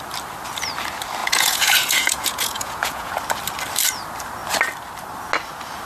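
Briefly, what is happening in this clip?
Split firewood being handled at a chopping block: pieces clatter and scrape as they are gathered up.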